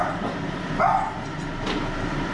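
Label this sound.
barking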